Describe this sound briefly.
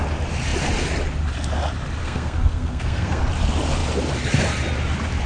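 Wind blowing on the microphone with a steady low rumble.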